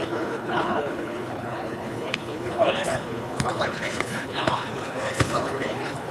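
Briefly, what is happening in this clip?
Players' voices calling across the court, with a few sharp thuds of a soccer ball being kicked.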